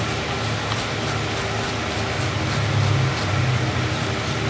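Steady low hum, with faint, irregular scratching of a small wire brush scrubbing built-up grime from a gas stove valve.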